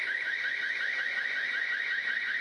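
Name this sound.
drilling machine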